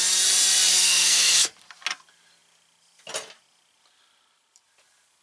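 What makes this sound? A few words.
drill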